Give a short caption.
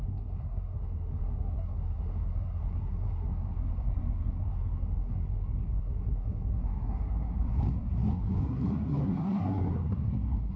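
Chevrolet 350 cubic-inch V8 in a 1947 Chevrolet 3100 pickup running with a low rumble.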